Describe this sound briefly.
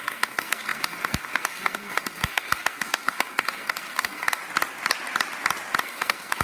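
Audience applauding steadily: a dense patter of many hands clapping.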